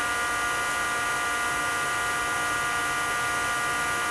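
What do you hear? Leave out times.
Steady electrical hum with hiss: several fixed tones held unchanged, like mains hum or electrical interference in the recording.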